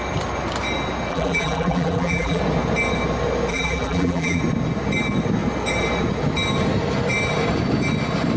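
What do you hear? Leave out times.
A pair of Caltrain diesel locomotives, led by EMD F40PH 901, rolling slowly along the track with their diesel engines running and a steady high whine over them.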